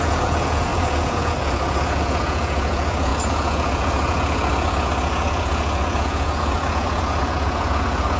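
Tractor diesel engine running steadily close by, its low firing pulse even, while a tractor tows a loaded trolley by chain.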